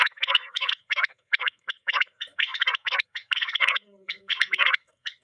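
Common quail calls: a fast run of harsh, rasping notes, several a second, with a short low hum about three and a half seconds in.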